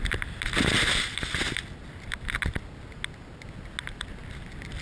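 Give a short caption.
A snowboard sliding through snow in the trees.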